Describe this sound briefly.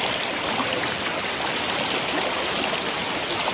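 River water rushing steadily over rocks.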